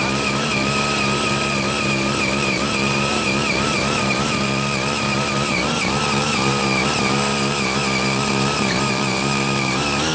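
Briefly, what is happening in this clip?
Small 5 hp engine of a CY80 mini rotary tiller running steadily under load while its six rotary tines work the soil.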